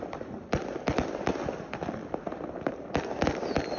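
Aerial fireworks exploding: about a dozen sharp bangs at uneven intervals, with crackling between them and a faint falling whistle near the end.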